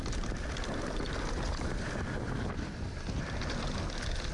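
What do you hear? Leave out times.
Wind buffeting the microphone over the rattle of a mountain bike descending a dry dirt trail at speed, its tyres rumbling on the ground with frequent small knocks from bumps.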